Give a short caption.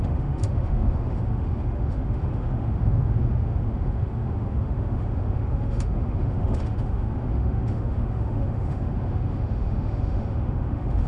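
Steady low rumble of road and engine noise inside an SUV's cabin while driving, with scattered light clicks.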